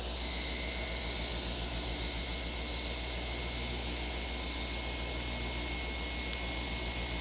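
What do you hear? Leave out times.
Table saw motor and blade running with a steady low hum, the upper sound shifting slightly a few times.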